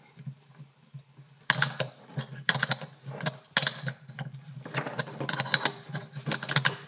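Braided stainless-steel supply hose and brass shutoff-valve fitting clicking and rattling as the hose is handled and its nut is fitted to the valve. A run of small, sharp metallic clicks starts about one and a half seconds in and dies away near the end.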